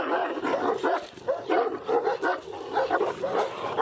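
Large shepherd dog barking rapidly and repeatedly, about three barks a second, with a few higher yelps among the barks.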